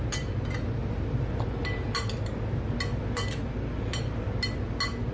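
Metal slotted spoon clinking against a glass mixing bowl while diced beetroot is stirred: about a dozen irregular clinks, over a steady low hum.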